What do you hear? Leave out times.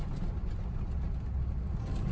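Car driving on a gravel road, heard from inside the cabin: a steady low rumble of tyres and engine.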